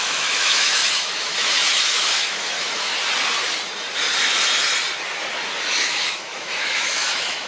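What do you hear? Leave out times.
BR Standard Class 2MT steam locomotive passing slowly with a freight train.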